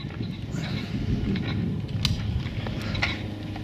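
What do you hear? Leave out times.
Shotguns firing at driven game birds.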